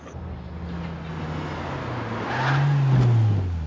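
A classic Porsche 911 driving up, its engine growing louder to a peak about three seconds in, then falling in pitch as the car slows.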